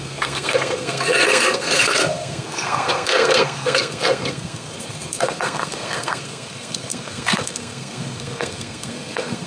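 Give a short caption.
Clinks, taps and short scrapes of a wooden spoon against an aluminium mess tin and other camp cookware as cooked rice is scooped out.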